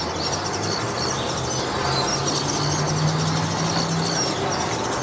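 Japanese white-eyes chirping: a run of short, high, thin calls, several a second, over steady outdoor background noise. A low hum comes in about half a second in and fades out near the end.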